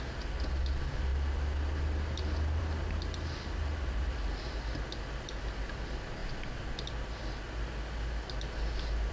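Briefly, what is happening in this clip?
Scattered clicks of a computer mouse and keyboard, irregular and fairly faint.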